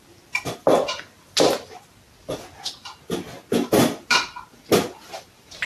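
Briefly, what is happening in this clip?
A spoon knocking and scraping against a mixing bowl as powdered sugar is scooped in and stirred into butter by hand, in short irregular clicks and clunks.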